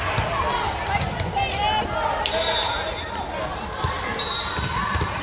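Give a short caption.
Indoor volleyball play in a large, echoing hall: the ball being struck by hands and thudding on the court, repeatedly, amid players' calls and the chatter of many voices.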